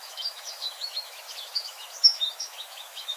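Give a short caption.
American goldfinch singing: long runs of rapid, high twittering notes.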